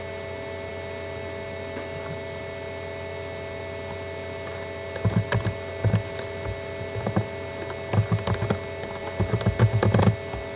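Typing on a computer keyboard, starting about five seconds in: bursts of quick key clicks as a username and password are entered, with two louder clicks near the end. A steady faint hum runs underneath.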